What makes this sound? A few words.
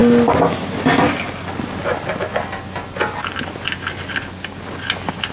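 hand tool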